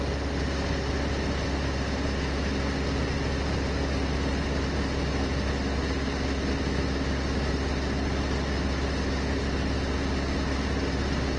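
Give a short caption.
Cessna 152's four-cylinder Lycoming O-235 engine and propeller droning steadily in cruise, heard from inside the cockpit.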